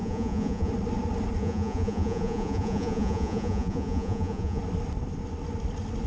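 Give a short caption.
Steady rumble of wind and road noise picked up by a camera riding on a racing bicycle at speed.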